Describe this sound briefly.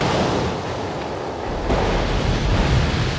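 Ocean surf: waves breaking and washing in below, a steady rush that swells a few times.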